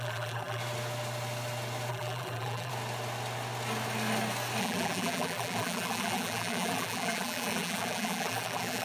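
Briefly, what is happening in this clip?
Horizontal metal-cutting bandsaw running with a steady motor hum.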